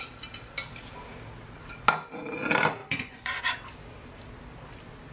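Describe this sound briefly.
Slotted turner knocking, clinking and scraping against a non-stick frying pan and a plate as hake fillets are moved into a tomato and potato sauce: scattered knocks.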